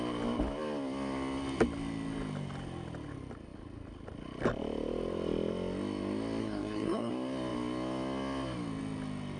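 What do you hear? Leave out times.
Yamaha YZ dirt bike engine under riding load.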